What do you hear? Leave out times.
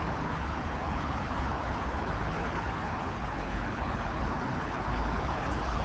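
Steady city street traffic: road vehicles running and passing.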